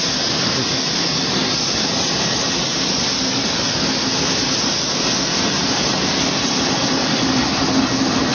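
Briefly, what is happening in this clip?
Steam traction engines working under load as they haul a heavy locomotive on a low-loader trailer, passing close by with a loud, steady hiss of steam over their running.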